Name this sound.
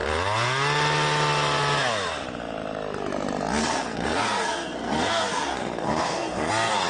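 chainsaw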